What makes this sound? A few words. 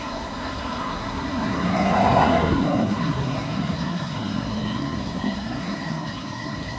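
vehicle engine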